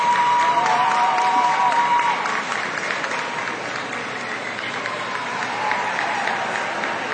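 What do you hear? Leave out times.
Audience applauding, with long held whoops over the clapping.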